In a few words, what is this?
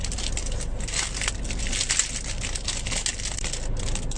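plastic wrapper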